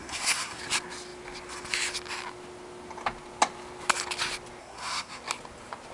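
Handling noise from the camera being moved and set in place: scattered rustles and sharp clicks, over a faint steady hum that stops about four and a half seconds in.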